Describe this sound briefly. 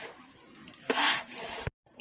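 A woman panting and gasping hard: a string of loud, rapid breaths.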